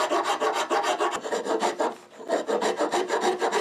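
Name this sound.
rasp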